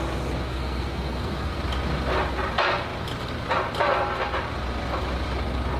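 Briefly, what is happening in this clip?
Doosan forklift engine running steadily with a low hum.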